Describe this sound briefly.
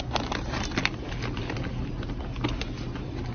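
Plastic fish-shipping bags crinkling and rustling as they are handled and lifted out of a shipping box. Scattered small crackles sit over a steady low hum.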